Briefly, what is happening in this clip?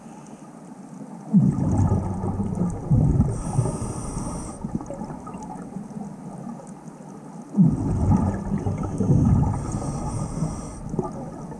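Scuba diver breathing through a regulator underwater.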